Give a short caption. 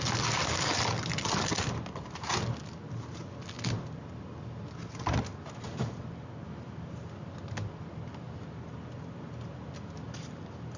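A sealed Topps Pro Debut baseball-card hobby box being torn open.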